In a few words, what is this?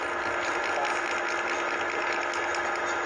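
milling machine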